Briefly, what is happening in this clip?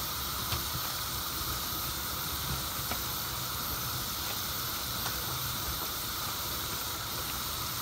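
Thick soap suds fizzing with a steady crackle of popping bubbles as soapy sponges are squeezed and pressed into them, with a few faint clicks.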